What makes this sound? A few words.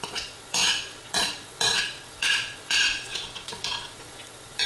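spoon and bowl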